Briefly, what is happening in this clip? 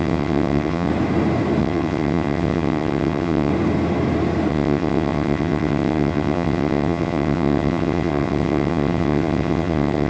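Boeing 737-800 cabin noise in flight: a steady, unbroken drone of the CFM56 engines and rushing air heard from a window seat, with a thin steady high tone over it.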